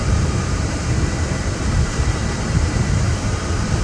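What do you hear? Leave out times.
Steady rush of airflow in an ultralight sailplane's cockpit in gliding flight, a loud low rumble of wind noise with no engine. Faint whistles drift slowly up and down above it.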